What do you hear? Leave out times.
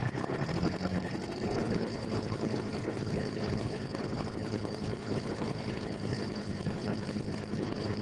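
Fan-cooled 250 cc two-stroke engine of a 1957 IRUS U54/II single-axle tractor running.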